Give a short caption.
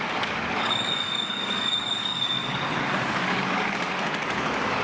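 Loud, steady din of woodworking machinery running in a workshop.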